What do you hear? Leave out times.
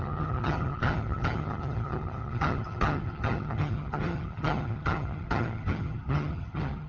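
Wheels clattering over a tram-and-rail crossing square in a steady run of clacks.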